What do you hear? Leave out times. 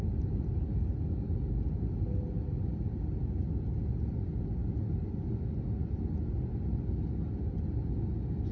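Steady low rumble of engine and airflow noise inside the cabin of an Airbus A321neo airliner on its descent to land.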